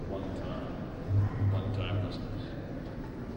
in der kirche, abends - präsentation von khm studenten arbeiten, altitude 08
soundmap nrw: social ambiences/ listen to the people - in & outdoor nearfield recordings
17 July, 14:08